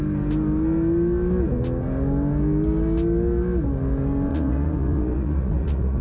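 Porsche 992 GT3's naturally aspirated 4.0-litre flat-six, breathing through a titanium Fi Exhaust rear section, accelerating. The engine note climbs and drops sharply at two upshifts about two seconds apart, then holds steady and eases off near the end.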